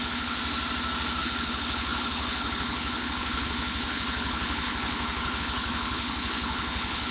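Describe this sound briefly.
Vertical band sawmill running steadily while its blade rips a log lengthwise, giving a constant machine drone with a steady high whine and hiss.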